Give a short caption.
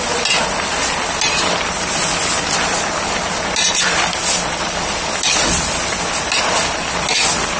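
Metal spatula scraping and clanking against a large metal wok at irregular intervals as vegetables are stir-fried, over a steady sizzle of frying.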